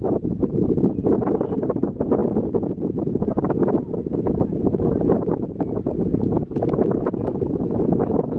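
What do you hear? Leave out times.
Wind buffeting the microphone: a loud, steady rushing rumble with frequent crackles.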